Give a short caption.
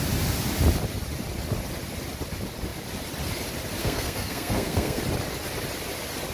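Waterfall in full spate: a loud, steady rush of white water pouring and crashing over rock.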